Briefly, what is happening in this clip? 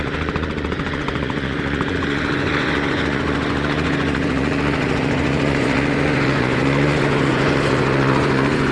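Robinson R44 helicopter coming in to land: its piston engine and the rapid beat of its rotor run steadily, growing louder as it approaches.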